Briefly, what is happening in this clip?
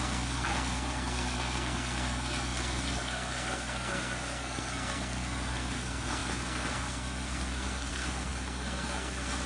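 Tractor engine running steadily under load while a front-mounted sugarcane cutter-windrower cuts down tall cane, with crackling and snapping of stalks over the engine sound. It slowly grows fainter as the machine works its way along the row.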